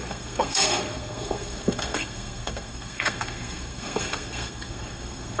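Scattered light clicks and taps of small hand tools and a thin silver strip being handled at a jeweler's bench pin as the saw is set up, with one sharper click about half a second in.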